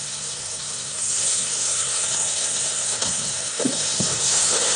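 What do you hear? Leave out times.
Spiced onion-tomato masala sizzling in hot oil in a steel kadhai.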